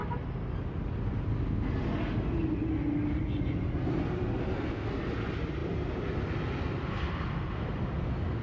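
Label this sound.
jet engine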